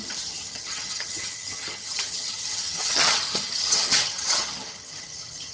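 One sharp knock about halfway through, followed by a few lighter knocks and clatters, over a faint steady hiss.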